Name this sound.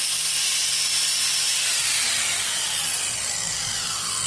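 angle grinder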